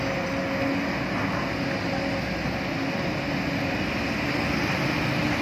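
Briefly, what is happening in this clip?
Heavy diesel machinery running steadily: a Kobelco hydraulic excavator working beside a dump truck.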